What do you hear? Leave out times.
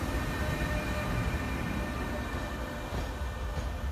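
Departing RFI Archimede track-measurement train passing close by: a steady rumble of wheels on rail with scattered clicks from the rail joints.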